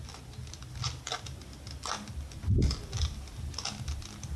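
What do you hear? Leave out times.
Isaev's Fused Bi Clock, a bandaged 3x3 puzzle cube, being turned by hand: an irregular run of short, sharp plastic clicks as the layers rotate.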